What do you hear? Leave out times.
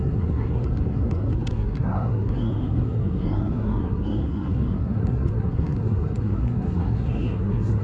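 Steady low rumble of a jet airliner cabin in flight, the constant engine and airflow noise, with occasional light clicks over it.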